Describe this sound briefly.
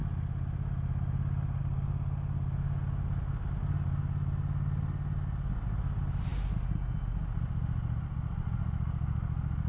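Triumph Thruxton R's 1200 cc parallel-twin engine running steadily at low revs as the motorcycle rides at town speed, heard from a camera mounted on the bike.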